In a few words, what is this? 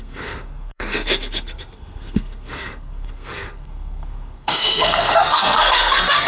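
cat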